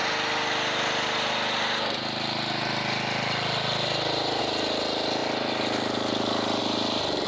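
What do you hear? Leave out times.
Pressure washer running an MTM PF22 foam cannon, spraying soap foam: a steady motor hum under the hiss of the spray.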